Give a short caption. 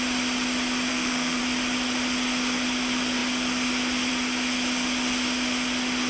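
Quick 861DW hot air rework station blowing on a corroded SMC chip to reflow its solder balls: an even hiss of air over a constant low hum, unchanging throughout.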